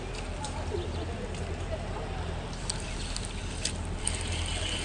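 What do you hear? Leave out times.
Spinning reel being cranked as a hooked bass is reeled in, with faint ticks over a steady low hum.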